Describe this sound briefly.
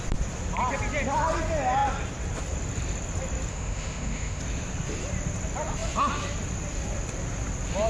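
Players' voices calling and shouting across the pitch, with occasional sharp thuds of a football being kicked.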